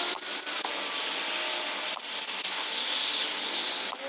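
Three moderated shots from a Brocock Atomic XR PCP air rifle with a short single-stack moderator, about two seconds apart. Each is a sharp crack followed by a few fainter clicks. The shots are the middle three of a five-shot group.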